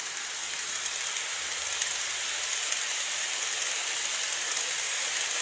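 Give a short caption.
N-gauge model trains, an E351-series and an E233-series, running on the track: a steady high hiss of wheels and motors.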